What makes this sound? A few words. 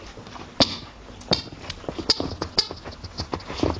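dog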